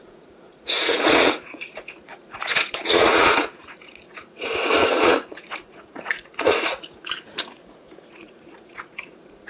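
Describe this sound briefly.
Instant ramen noodles slurped and broth sipped from a small bowl close to the microphone.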